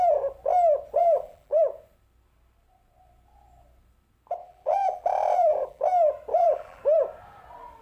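Spotted dove cooing in two phrases a couple of seconds apart, each a run of several short notes that rise and fall, one drawn out longer in the middle. This is the tekukur's 'kuk 3' style of call, in a deep, mature voice.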